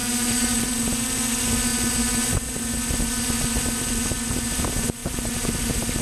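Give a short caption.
DJI Flamewheel multirotor's brushless motors and propellers whining, heard from the camera on board.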